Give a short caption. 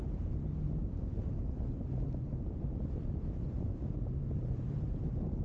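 Strong wind buffeting the microphone over choppy water, a steady low rumble, with a faint low hum that comes and goes a few times.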